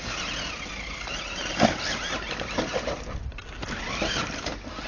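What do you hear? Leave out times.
Radio-controlled Hummer H2 model truck's motor and gears whining, the pitch rising and falling as it is driven, with a few short knocks along the way.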